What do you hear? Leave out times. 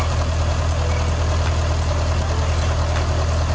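John Deere 50G compact excavator's diesel engine running as the machine is walked to draw a new track onto its undercarriage.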